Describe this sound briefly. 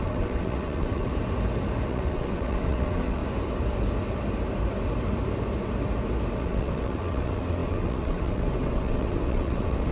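Steady mechanical hum over a constant noisy background, unchanging throughout, with no distinct events.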